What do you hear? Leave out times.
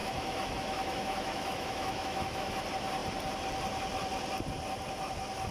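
Conventional milling machine face-milling a metal block at a slow feed rate.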